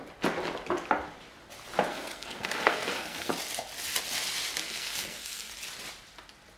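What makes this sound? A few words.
paper bag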